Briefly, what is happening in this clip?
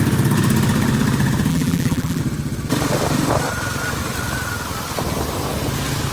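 Motorcycle engine running steadily on the move.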